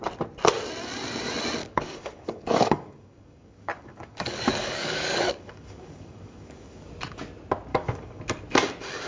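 Cordless impact driver with a 10 mm socket spinning off the plastic nuts of a car's underbody shield: three runs of about a second each, with a few short blips of the trigger in between.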